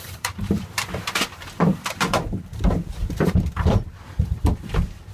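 A scuffle: irregular thumps and knocks of bodies and feet hitting the floor and furniture, several a second.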